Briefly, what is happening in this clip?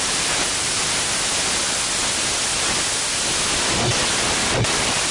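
Loud, steady hiss of static, like white noise.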